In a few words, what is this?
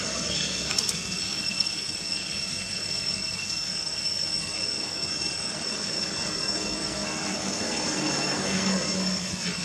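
engine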